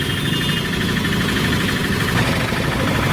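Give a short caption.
Loud, steady street noise: a crowd of people talking over one another, mixed with motor vehicles running.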